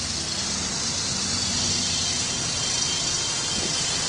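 Steady city street traffic noise: an even wash of passing vehicles with no single event standing out.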